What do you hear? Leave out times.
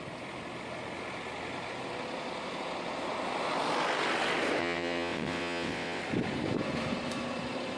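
A vehicle's engine runs with a low, steady hum.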